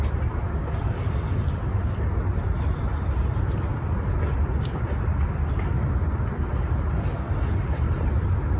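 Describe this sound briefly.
Steady low background rumble, with faint light ticks scattered through it.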